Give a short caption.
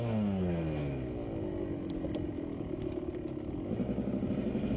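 Kawasaki KDX220 two-stroke single-cylinder dirt bike engine under way, its revs rising and falling as it runs through the gears.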